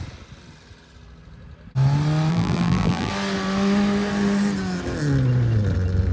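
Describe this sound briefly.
Fiat Uno's engine revving hard as the car drives through deep sand.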